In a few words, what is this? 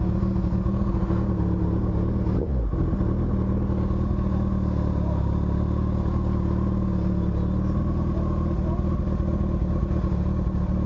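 motorcycle engine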